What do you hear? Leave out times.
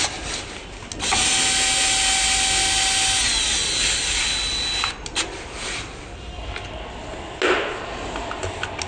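Electric drill-driver running in three bursts.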